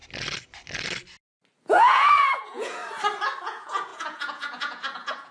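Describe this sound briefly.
A few short hissy hits.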